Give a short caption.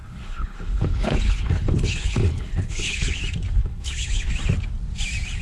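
Wind rumbling on the microphone over a fishing kayak.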